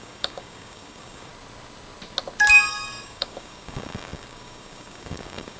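Windows system alert chime, a single bright ringing ding of several tones about two seconds in, among a few faint computer mouse clicks.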